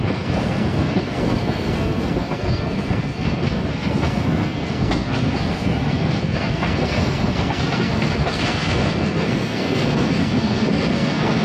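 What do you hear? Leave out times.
Steady rumble and clatter of a Pakistan Railways passenger train's wheels on the rails as it runs along the line, heard from beside the coach.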